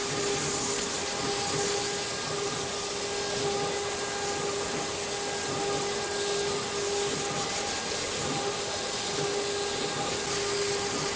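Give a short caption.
Flow abrasive waterjet cutting titanium plate.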